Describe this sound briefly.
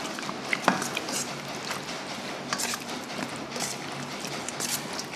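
Metal spoon stirring oiled raw pork neck in a stainless steel bowl: wet squelching of the meat with scattered clinks and scrapes of the spoon against the bowl.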